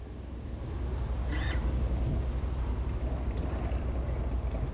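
Wind buffeting a GoPro's microphone: a steady low rumble.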